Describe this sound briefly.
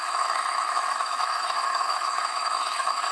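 Joemars TR100 EDM tap burner's electrode sparking into a steel block under water: a loud, steady buzzing sizzle with bubbling.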